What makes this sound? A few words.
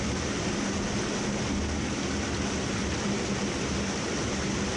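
stream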